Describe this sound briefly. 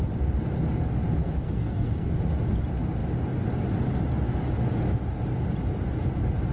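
Mercedes-Benz O-500RSD coach engine running at a steady cruise, heard inside the cabin of the double-decker's upper deck together with tyre and road noise: a steady low drone with a constant engine note.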